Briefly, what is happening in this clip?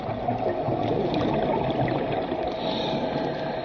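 Scuba regulator breathing, recorded underwater.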